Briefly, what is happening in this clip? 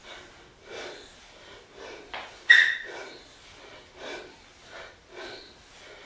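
A person breathing hard with exertion while swinging their arms, short breaths in a quick steady rhythm.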